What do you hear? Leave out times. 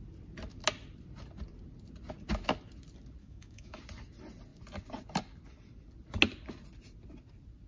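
Screwdriver and pick tips prying and scraping at a plastic piece wedged tightly in the aluminium housing of a BMW fuel filter and pressure regulator: irregular clicks and short scrapes.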